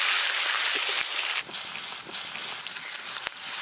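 Pieces of hilsa fish sizzling as they fry in hot mustard oil in an aluminium wok, a steady hiss that eases slightly about one and a half seconds in, with a few light clicks.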